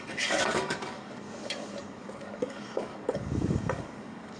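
Stainless steel kitchen containers clinking and knocking as chopped ingredients are tipped out of them into a food processor bowl: scattered separate knocks, with a denser clatter near the end.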